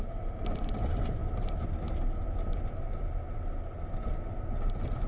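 Hino 500 FM260JD truck's diesel engine running under way in seventh gear, heard from inside the cab as a steady low rumble with a constant high whine. Frequent small clicks and rattles come from the cab on the rough dirt road.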